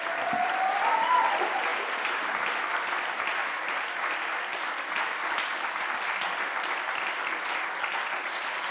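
Large audience applauding steadily, a dense even clatter of many hands clapping.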